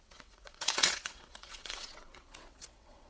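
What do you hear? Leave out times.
Foil booster-pack wrapper crinkling and tearing open in irregular bursts.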